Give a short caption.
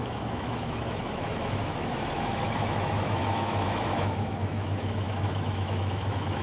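City bus engine running as the bus is driven slowly.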